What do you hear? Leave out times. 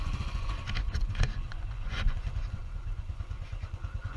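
Royal Enfield Bullet Electra 350 twin-spark single-cylinder engine running as the motorcycle rides along a rough lane.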